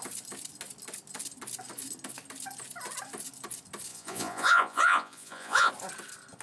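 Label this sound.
dog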